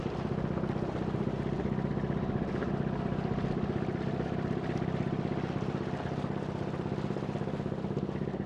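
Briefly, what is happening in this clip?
Motor boat's engine running steadily at cruising speed, a constant low hum, with water rushing and splashing along the hull.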